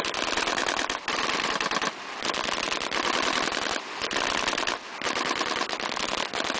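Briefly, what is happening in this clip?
7.62 mm M240B machine-gun fire in short rapid bursts, one after another with brief pauses between them, as in the 6-to-9-round bursts of a qualification course.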